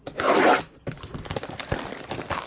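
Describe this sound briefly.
Cellophane shrink wrap being torn off a sealed trading-card box.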